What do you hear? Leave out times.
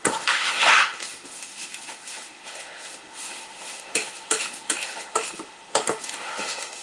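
Metal fork stirring and mashing sweet potato and egg in a glass baking dish, with frequent irregular clicks and scrapes of the tines against the glass.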